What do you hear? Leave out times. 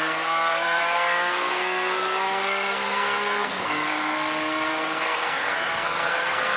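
BMW E46 M3 race car's inline-six engine heard from inside the cockpit, climbing steadily in pitch under full throttle.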